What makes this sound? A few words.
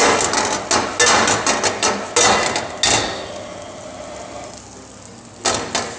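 wok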